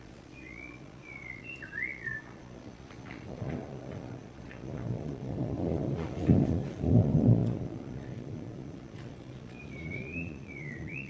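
A low rumble swells over a few seconds, peaks about two-thirds of the way through and fades again. A songbird sings a short warbling phrase near the start and another near the end.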